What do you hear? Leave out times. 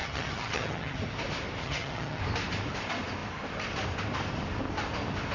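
Passenger train running across a steel truss railway bridge: a steady rumble of the carriage with wheels clattering over the rail joints, heard from an open carriage door.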